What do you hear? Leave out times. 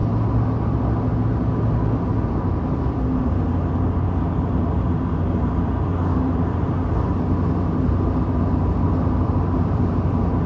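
Mazda Miata's four-cylinder engine droning steadily at cruising speed, under heavy wind and road noise in the open-top cockpit.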